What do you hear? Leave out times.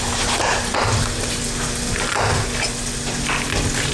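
Food sizzling as it fries in a pan, a steady hiss with scattered clicks and knocks of utensils and kitchen work.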